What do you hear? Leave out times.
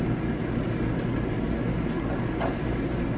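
Steady low background hum.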